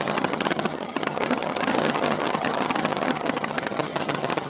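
Fireworks display: a dense barrage of rapid cracks and bangs from many shells bursting together. It thins out and dies down about four seconds in.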